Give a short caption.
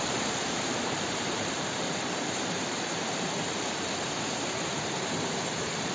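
Heavy rain pouring down, a steady, dense hiss.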